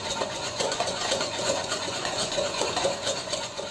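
A spoon rapidly beating instant coffee, sugar and hot water in a bowl by hand: fast, steady clinking and scraping against the bowl as the dalgona coffee mixture is whipped.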